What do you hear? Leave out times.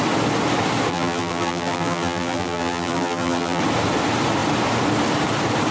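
Steady rain falling: a loud, even hiss of drops that holds without let-up.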